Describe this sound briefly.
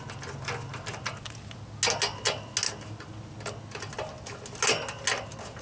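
Nut driver spinning nuts down onto the fan motor's mounting studs, clicking quickly in short bursts several times over, with pauses between nuts.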